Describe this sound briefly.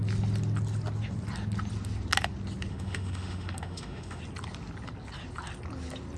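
French Bulldog chewing and gnawing raw chicken, with irregular wet clicks and crunches of teeth on meat and bone.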